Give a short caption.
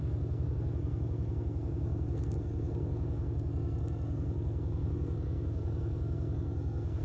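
A 2006 Ducati Monster 620's air-cooled V-twin runs at low revs under the rider with a steady, even throb.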